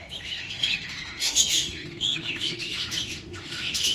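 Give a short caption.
A flock of budgerigars chattering and chirping continuously in an aviary, with a few brief lulls.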